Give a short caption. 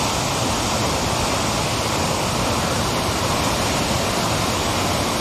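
Floodwater pouring through the opened shutters of a masonry dam into the spillway below: a loud, steady rush of churning water.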